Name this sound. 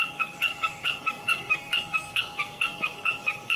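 bird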